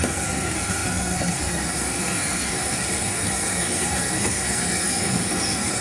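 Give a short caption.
0 gauge model train running on the layout: a rake of model goods wagons rolling over the track, heard as a steady hissing, rattling mechanical noise.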